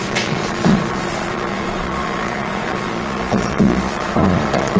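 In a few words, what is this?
handling noise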